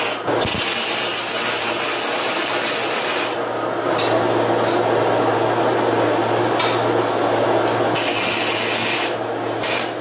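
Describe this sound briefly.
Electric arc welding on the steel tube frame of a homemade trike: a steady crackling hiss laid down as a series of short welds, with brief pauses between them.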